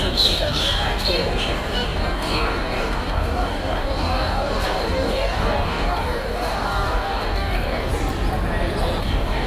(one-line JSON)
{"title": "National Dr. Sun Yat-sen Memorial Hall, Taiwan - Sightseeing", "date": "2015-06-22 15:17:00", "description": "A lot of Chinese tourists, Sound of thunder, Very hot weather, Bird calls", "latitude": "25.04", "longitude": "121.56", "altitude": "12", "timezone": "Asia/Taipei"}